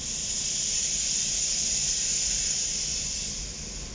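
A sustained hiss of pressure being released, coming on suddenly, holding for about three seconds and then dying away.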